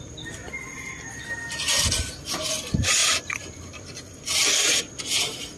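Several short bursts of rustling and rubbing, with two dull low knocks near the middle: handling noise as the phone is moved in close over lettuce leaves.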